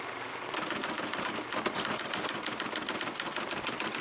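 Typewriter keys clacking in a quick, even run of strikes, about six a second, starting about a second in. The clacking goes with caption text typing itself onto the screen.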